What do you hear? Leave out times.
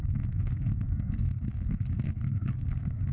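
Wind buffeting the microphone and tyres rumbling over a gravel track at speed: a loud, steady, low rumble with faint scattered clicks of stones and rattles.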